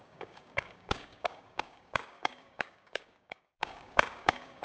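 Quick footsteps, sharp and evenly spaced at about three a second, with a brief pause a little past halfway and louder steps near the end.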